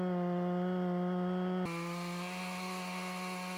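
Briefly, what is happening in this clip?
Chainsaw mounted in a winch-pulled chainsaw mill running at full throttle as it rips a cedar log lengthwise into a plank, its pitch dipping briefly under load.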